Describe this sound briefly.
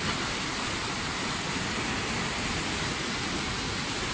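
Steady rushing sound of sea surf and wind.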